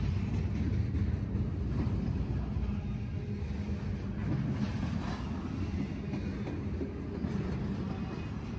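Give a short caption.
Freight train cars rolling past at close range: a steady, loud rumble of wheels on rail, with scattered knocks as wheels cross rail joints.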